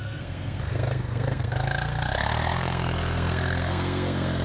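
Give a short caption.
Four-wheeler (ATV) engine running as it is ridden around a track, the engine note repeatedly rising and falling as the rider speeds up and eases off.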